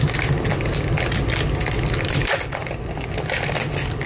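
Foil wrapper of a 2020 Panini Select baseball card pack crinkling and tearing as it is pulled open by hand, a run of sharp crackles with the loudest a little past the middle.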